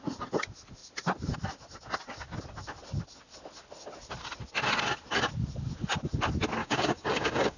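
Irregular knocks, clanks and scrapes, with the loudest clusters of sharp clatter about five seconds and about six and a half seconds in.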